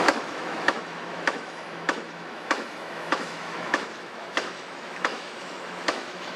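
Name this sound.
excavator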